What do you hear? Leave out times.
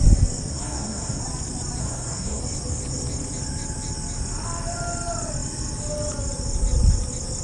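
Steady high-pitched pulsing chorus of insects such as crickets.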